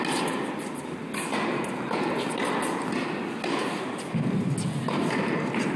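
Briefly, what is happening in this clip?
Tennis balls struck by rackets and bouncing on a hard court during a baseline rally.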